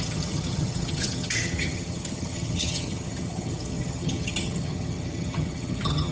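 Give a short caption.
Food sizzling in a frying pan while being stirred, with scrapes and knocks of a utensil against the pan.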